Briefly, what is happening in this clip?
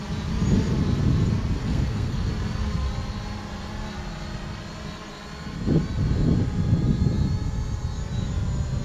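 DJI Mavic Pro quadcopter's propellers whining steadily in flight.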